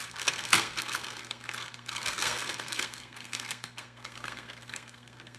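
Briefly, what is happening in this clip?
Plastic cake-mix bag crinkling and rustling as it is shaken and squeezed to empty the powder into a mixing bowl.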